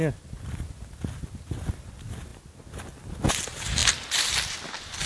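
Runners' footsteps on a dirt forest road, with a brief voice call right at the start. A louder burst of noise comes about three seconds in, and the sound cuts out abruptly just before the end.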